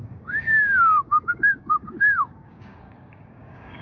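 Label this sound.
whistling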